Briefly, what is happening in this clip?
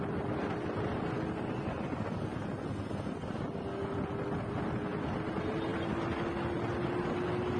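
Yamaha RX-King two-stroke single-cylinder motorcycle engine running under way through its catalytic-converter muffler. Its note climbs slowly and drops back several times. Heavy wind buffets the microphone.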